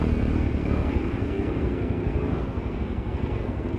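Suzuki GS 150SE single-cylinder four-stroke motorcycle engine running at low speed as the bike rides along a rough dirt track, its pitch wavering slightly up and down.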